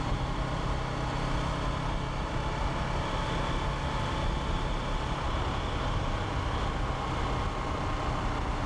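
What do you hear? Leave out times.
Honda CBR500R's parallel-twin engine running at cruising speed, with wind and road noise over the tank-mounted camera.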